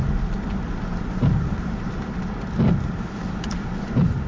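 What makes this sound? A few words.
windshield wipers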